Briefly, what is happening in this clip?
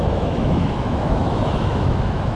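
Ocean surf breaking on a beach, with wind rumbling on the microphone.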